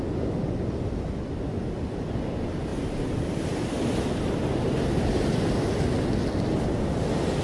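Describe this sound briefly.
Ocean surf breaking over rocks and washing up a sandy beach: a steady deep rumble.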